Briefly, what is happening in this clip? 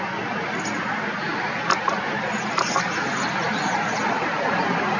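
A steady wash of outdoor background noise, slowly growing louder.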